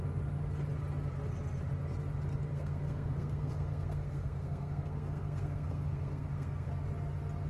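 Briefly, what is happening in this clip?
Caterpillar crawler bulldozer's diesel engine running, a steady low drone.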